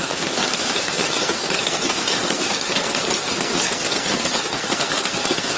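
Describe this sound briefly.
Rain falling steadily: a dense, even hiss dotted with many small drop clicks.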